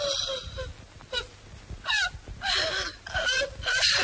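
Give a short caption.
A woman crying, sobbing and wailing in repeated bursts.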